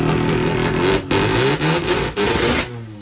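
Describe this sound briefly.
Van engine running, heard from inside the cab while driving.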